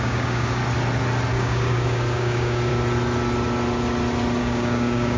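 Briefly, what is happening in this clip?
Steady low electrical hum with a few higher overtones over a constant background hiss, from powered machine-shop equipment.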